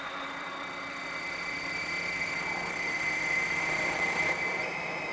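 Dark ambient noise drone: a steady hiss with several held high tones layered over it, shifting slightly about four and a half seconds in.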